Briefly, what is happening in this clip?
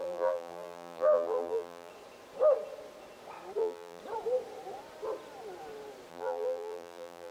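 Several domestic dogs barking and howling together, heard from a medium distance: long, overlapping howls with frequent short barks throughout.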